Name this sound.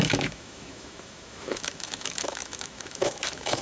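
knife paring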